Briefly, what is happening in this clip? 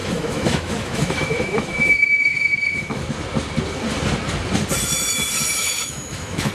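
Container freight train's wagons passing close at speed: a steady rumble and clatter of wheels on the rails, with a few brief high wheel squeals.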